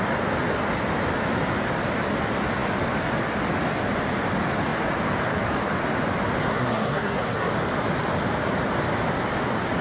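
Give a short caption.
Waterfall rushing down sloping rock ledges.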